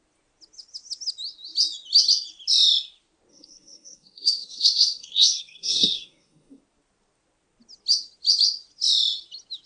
Ulkokarvo, Hailuoto, Finland - Birds in Ulkokarvo
Birds singing on a calm summer day in Ulkokarvo. Zoom H5 with default X/Y module. Wind, noise and gain adjusted in post.
Manner-Suomi, Suomi, 23 May 2020, 11:00